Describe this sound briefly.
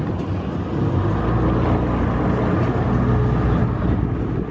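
Motorboat running under way: a steady engine drone mixed with wind buffeting the microphone.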